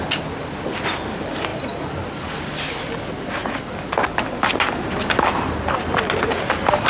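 Sounds of a tennis rally: scuffing footsteps on court, then from about halfway a run of sharp knocks from racket strikes, ball bounces and footfalls. High twittering chirps come and go in the background.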